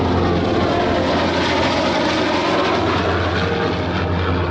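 An F-35A Lightning II and a P-51 Mustang flying past together in formation: a loud, steady jet roar with the propeller plane's engine in it, easing slightly near the end.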